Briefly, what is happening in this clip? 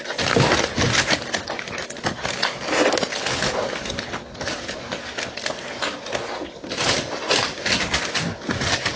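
Eating and food-handling sounds: irregular crackling, crinkling and crunching, with many short clicks.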